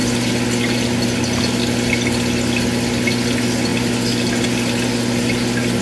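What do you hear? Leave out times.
Steady hum of an aquarium pump with water bubbling and trickling, unchanging throughout.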